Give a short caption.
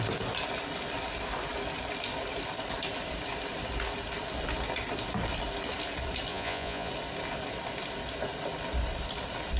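Fish-ball paste cooking in a pot on the stove, a steady hiss with crackles, while a spoon scrapes and clinks as more paste is scooped from the container and dropped in. Sharp clinks stand out a few times over the hiss.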